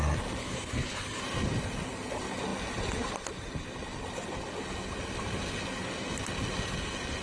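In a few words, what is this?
boat engine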